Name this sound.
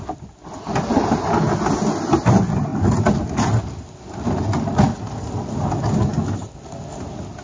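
kayak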